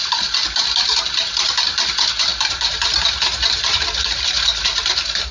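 Wire whisk beating a thin vinegar-and-oil dressing in a stainless steel bowl: a fast, steady rattling scrape of the wires against the metal, stopping near the end.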